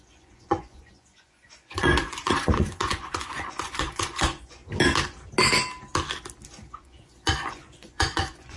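Metal spoon stirring curd and boondi in a bowl, clinking and scraping against the bowl's sides in quick irregular strokes. The stirring starts about one and a half seconds in, after a single click.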